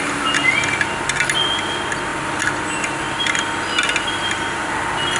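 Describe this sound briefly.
Small copper pieces of a kinetic sound installation clinking and pinging now and then, each a short metallic tick with a brief ring, over a low steady hum.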